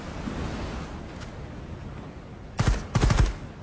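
Rushing white-water rapids, with a rapid burst of gunfire about three seconds in: a couple of shots, then a quick run of several more.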